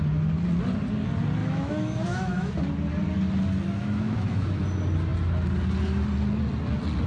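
Several GT race cars running past one after another, their overlapping engine notes rising in pitch as they go up through the gears.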